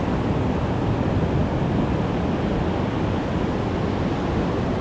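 Rain-swollen mountain stream ripping past: a steady, unbroken rush of fast high water, running high after a torrential downpour.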